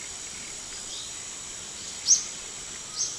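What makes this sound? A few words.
bird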